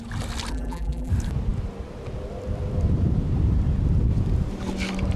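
Wind buffeting the microphone, an uneven low rumble, with one brief sharp sound just after the start and a faint steady low hum at times.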